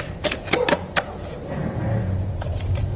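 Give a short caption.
Scattered plastic clicks and knocks as a Work Sharp knife sharpener's housing is handled and turned over.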